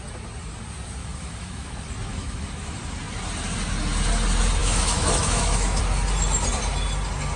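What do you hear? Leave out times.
Street traffic: a steady low rumble of passing vehicles.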